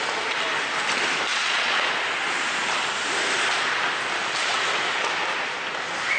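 Ice hockey in play: a steady rink din with skates scraping and sticks clacking on the ice. About a second before the end, one long, steady referee's whistle blast stops play.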